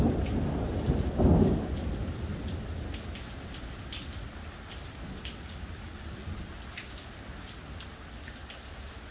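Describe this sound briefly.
Thunderstorm.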